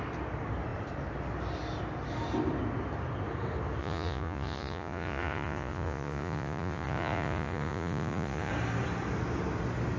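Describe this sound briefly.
Steady background rumble of distant traffic.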